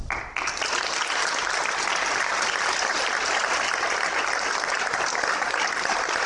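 Audience applause, breaking out suddenly about a third of half a second in and then going on steadily.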